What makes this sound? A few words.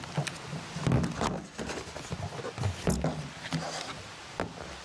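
knocks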